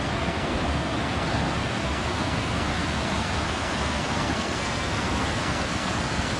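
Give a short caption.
Steady rush of a waterfall cascade pouring over rocks.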